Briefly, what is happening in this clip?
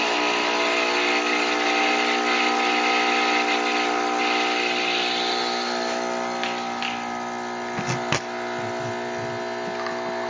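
Expobar Athenea espresso machine's pump running with a steady hum while pulling an espresso shot. It starts abruptly when the brew button is pressed.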